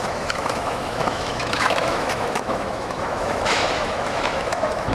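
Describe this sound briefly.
Skateboard on concrete: the wheels rolling.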